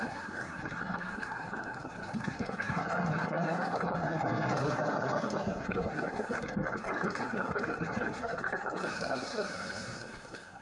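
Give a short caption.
Scuba divers' exhaust bubbles and regulator breathing heard underwater.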